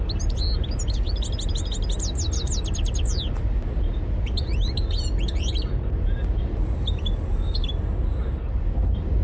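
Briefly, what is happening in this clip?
European goldfinch singing.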